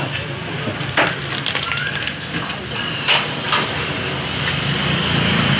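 A plucked rooster carcass being torn open and gutted by hand: a handful of short sharp snaps and cracks over a steady low background hum.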